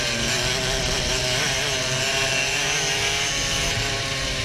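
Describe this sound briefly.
TKM BT82 100cc two-stroke kart engine running at high revs.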